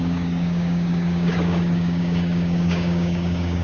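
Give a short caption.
A steady low machine hum with a constant pitch, and a few faint ticks over it.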